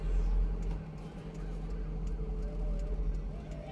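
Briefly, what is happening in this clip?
Motor vehicle engine and road noise on a winding hill road, running steadily.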